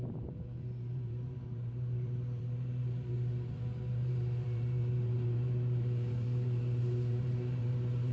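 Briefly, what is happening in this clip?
Claas Jaguar 870 self-propelled forage harvester chopping grass, with a Claas Axion tractor pulling a forage wagon alongside.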